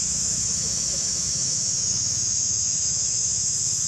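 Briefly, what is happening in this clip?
A dense insect chorus droning steadily at a high pitch, with a faint low rumble beneath.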